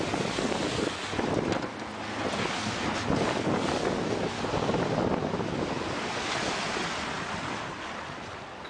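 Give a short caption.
Wind buffeting the microphone and water rushing past a moving motorboat.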